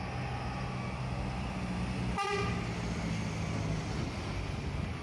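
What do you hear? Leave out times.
Medium-size bus's diesel engine running as the bus drives off.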